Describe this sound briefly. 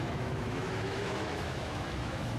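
Pro street Mopar muscle car's V8 idling, a steady, loud low exhaust rumble.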